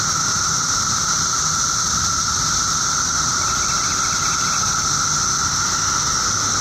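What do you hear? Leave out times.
Dense chorus of male 17-year periodical cicadas giving their mating call: a steady, overwhelming, high-pitched squeal with a lower steady drone beneath it, unbroken throughout.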